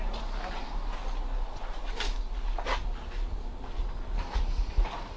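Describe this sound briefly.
Sliding side door of a Ram ProMaster cargo van being unlatched and slid open, with a series of sharp clicks and knocks from the latch, handle and door, over a steady low rumble.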